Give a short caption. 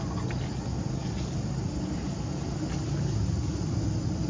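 Outdoor ambience: a steady high-pitched drone of insects over a low steady rumble, with a few faint clicks.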